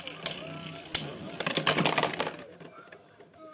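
Two Beyblade Burst spinning tops whirring and clashing in a plastic stadium, with sharp clicks as they strike each other. About one and a half seconds in comes a loud clatter as one top bursts apart into its pieces, and the noise then drops away.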